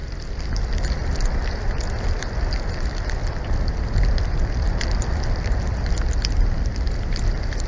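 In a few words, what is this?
wind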